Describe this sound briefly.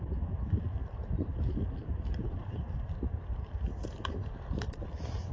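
Quad roller skate wheels rolling over a hard outdoor court.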